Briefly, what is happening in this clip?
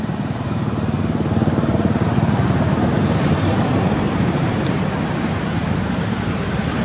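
Motor vehicle traffic passing by.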